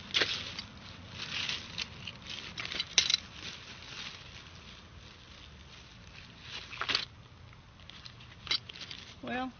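Plastic bags and packaging rustling and crinkling, with small hard items clattering, in irregular short bursts as things are picked up and set down in a pile of finds.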